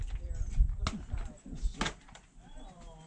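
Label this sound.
shotgun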